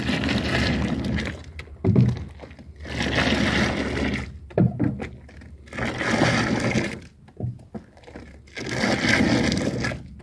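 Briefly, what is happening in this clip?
Hot grape molasses (pekmez) being ladled up and poured back into a large metal pan, over and over.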